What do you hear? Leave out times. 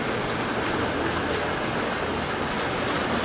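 Wind and waves washing.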